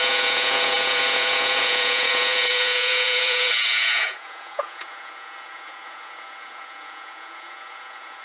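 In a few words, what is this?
lathe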